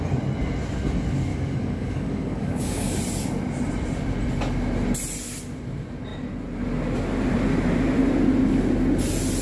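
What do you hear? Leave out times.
New Jersey Transit push-pull commuter train pulling in, cab car first, its coaches rolling past close by with wheel rumble and several short bursts of hissing.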